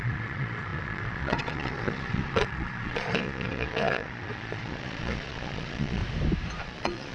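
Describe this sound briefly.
Irregular scrapes, knocks and clinks of a tripod, an axe and a body against rock as a person crawls out of a narrow boulder passage, over a steady low rumble.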